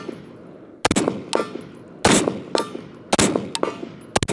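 AR-15 rifle firing a string of shots, about ten, mostly in quick pairs roughly half a second apart with about a second between pairs, each shot sharp with a short echo.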